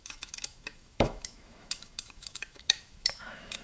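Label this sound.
hex driver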